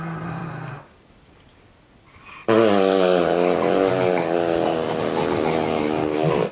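A person blowing a long, loud raspberry, a wavering lip buzz that starts suddenly about two and a half seconds in and lasts about four seconds. Short, quick sounds follow near the end.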